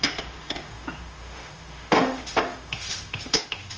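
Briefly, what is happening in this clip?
Spoon and kitchen dishes clinking, knocking and scraping in a run of separate strokes, a few of them ringing briefly. This is the handling of a bowl of freshly mixed instant pudding.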